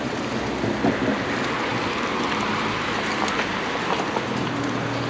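Street traffic: car engines running and passing, with a steady low engine note that grows stronger near the end.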